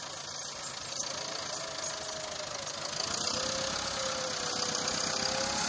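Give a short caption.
Massey Ferguson 385 tractor's four-cylinder diesel engine labouring hard under the load of a fully laden wood trolley, its pitch wavering up and down as it struggles.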